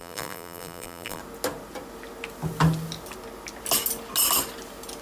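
A handful of light knocks and clicks from a wooden spatula against a non-stick pan and the counter as the stirring stops and the spatula is set down, the loudest cluster about two-thirds of the way in. A soft hiss from the simmering tomato sauce comes up near the end.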